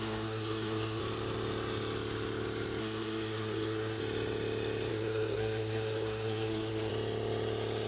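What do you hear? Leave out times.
Steady engine drone, holding one pitch with a strong low hum.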